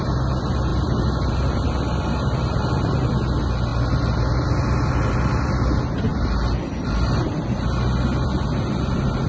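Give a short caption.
Heavy diesel engine of earthmoving machinery running steadily.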